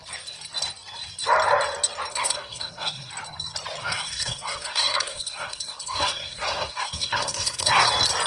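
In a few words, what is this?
dog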